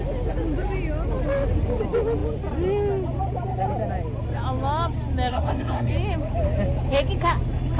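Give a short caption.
The steady low hum of a vehicle engine carrying a group.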